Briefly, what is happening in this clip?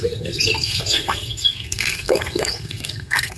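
Wet mud squelching and muddy water dripping and splashing as a bare hand digs through a shallow mud pool, in quick irregular wet plops and gurgles.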